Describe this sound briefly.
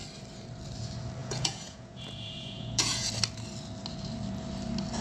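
Metal ladle scraping and knocking against the inside of an aluminium pressure cooker while turning over cooked rice: a few scattered clicks and scrapes.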